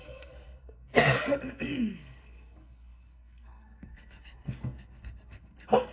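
A loud, short throaty burst with a brief pitched tail about a second in. Later comes a run of quick scratching strokes as a pen-shaped scratcher rubs the coating off a scratch-off lottery ticket, and a second sharp burst near the end.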